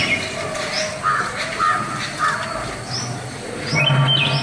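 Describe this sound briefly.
Birds calling: a run of short, evenly repeated high chirps with harsher, crow-like calls among them.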